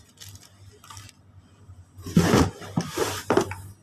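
Plastic sticker sheet and packaging being handled: light rustling and crinkling, then a louder couple of seconds of rustling with a sharp tap past the middle.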